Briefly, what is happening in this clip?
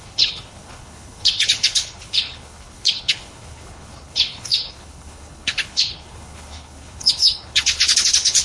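Flock of Eurasian tree sparrows chirping.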